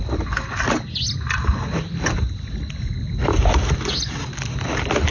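Light clicks and handling rustles as a small portable gas stove is fitted onto its gas canister, with a bird giving a short chirp twice, about a second in and again about four seconds in.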